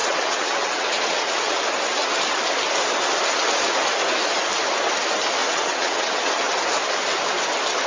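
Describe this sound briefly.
Steady rain falling, an even hiss of drops that neither builds nor fades.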